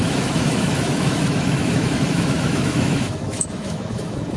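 Automatic shirt-finishing machine blowing air through a shirt on its form: a loud, steady rush that starts suddenly and drops back after about three seconds.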